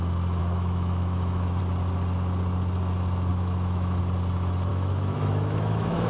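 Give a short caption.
Piper PA-32 Cherokee Six's six-cylinder piston engine and propeller heard from inside the cockpit, running steadily.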